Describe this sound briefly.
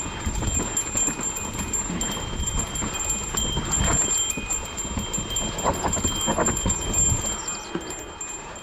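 Specialized Kenevo SL electric mountain bike rattling and clattering down a rough, rocky dirt singletrack: tyres crunching over dirt and stones, with irregular knocks and chain and frame rattle as it hits bumps. A faint thin high whine comes and goes over it.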